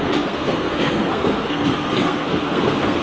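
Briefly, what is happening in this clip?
NYC Subway R160B car running at speed through a tunnel: a steady, loud rumble of wheels on rail.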